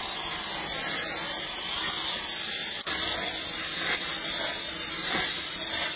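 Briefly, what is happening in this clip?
A gas torch flame hissing steadily as it heats a steel scythe blade red-hot.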